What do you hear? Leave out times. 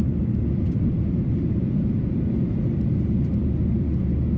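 Cabin noise of a Boeing 737-800 in its climb after take-off: a steady low roar of its CFM56-7B turbofan engines and the airflow over the fuselage, heard from inside the cabin at a window seat.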